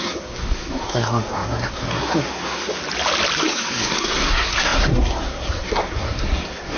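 Water sloshing and splashing as people wade through shallow water, with one louder thump about four and a half seconds in.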